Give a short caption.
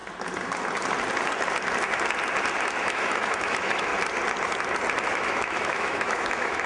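Audience applauding.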